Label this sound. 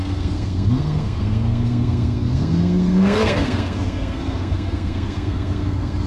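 engine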